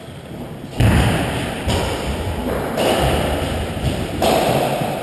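Thuds and knocks of play on a badminton court, players' feet landing on the court floor and shuttlecock hits, starting with a loud sharp knock about a second in and going on as irregular low thumps.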